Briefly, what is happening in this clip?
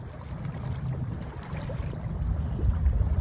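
Small waves lapping and trickling over the pebbles at a lake's edge, under a low rumble of wind on the microphone.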